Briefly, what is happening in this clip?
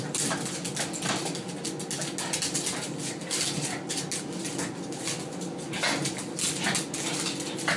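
Two small dogs play-wrestling on a hardwood floor: scuffling, with many quick clicks of claws on the boards and soft dog vocal noises mixed in.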